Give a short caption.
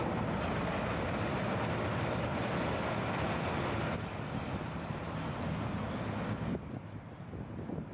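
City street traffic noise.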